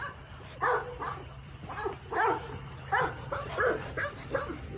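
American Bully puppies play-barking: a quick run of short, high yips and barks, two to three a second, starting about a second in.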